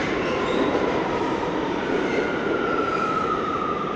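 New York City subway train pulling out of the station: a steady rumble of wheels on rail, with wheel squeal over it. A long squeal slowly falls in pitch near the end.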